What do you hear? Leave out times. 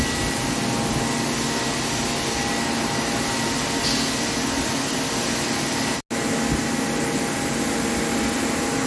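Heavy CNC lathe turning a forged steel spindle with flood coolant: a steady cutting noise carrying several high steady tones.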